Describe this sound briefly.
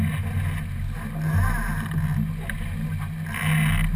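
Water rushing along the hull of a J/70 racing keelboat under sail, with wind buffeting the microphone.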